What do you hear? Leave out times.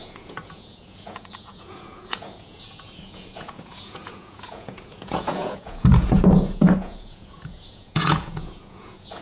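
Scattered small clicks, taps and rattles of cables and plug connectors being handled and plugged into a soldering station and its tool holder.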